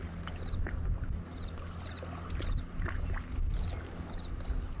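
Wind buffeting a camera microphone in gusts, a low rumble that swells about three times, with scattered sharp clicks.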